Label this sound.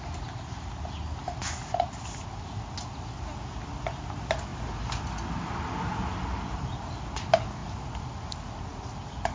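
outdoor ambience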